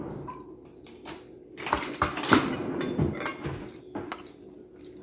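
Metal spoon clinking and scraping against a ceramic soup bowl and plate, a run of light knocks that is busiest and loudest about two to three and a half seconds in.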